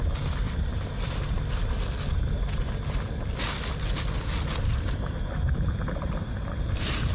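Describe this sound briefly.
Steady low wind rumble on the microphone.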